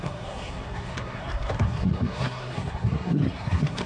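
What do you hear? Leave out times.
Plastic dashboard trim bezel around a Ford F-150's radio being handled and fitted onto its clips: scattered clicks, knocks and plastic rubbing.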